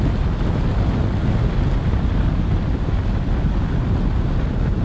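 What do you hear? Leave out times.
Steady wind rushing over the microphone of a roof-mounted action camera on a moving car: a deep, even rush with no breaks.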